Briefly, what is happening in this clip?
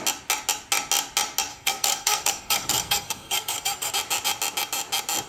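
Gas torch flame hissing steadily on a small rusty metal shaft.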